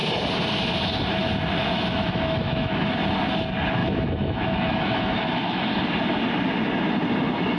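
Train wheels rolling over the rails past the platform: a loud, steady rumble that does not let up, with a faint steady whine through the first half.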